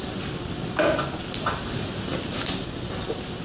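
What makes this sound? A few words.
bolt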